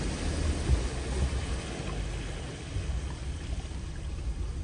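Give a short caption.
Jeep engine and drivetrain running with a steady low rumble and trail noise, heard from inside the vehicle.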